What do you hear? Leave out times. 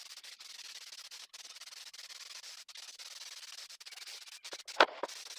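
Aerosol spray can hissing as it sprays a coat onto wooden shelves, in long bursts with short breaks.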